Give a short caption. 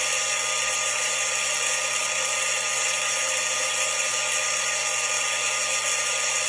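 Magic Bullet Single Shot+ personal blender running steadily, blending soaked almonds and water into almond milk.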